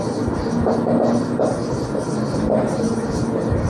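Marker pen writing on a whiteboard: a series of faint short strokes as words are written out.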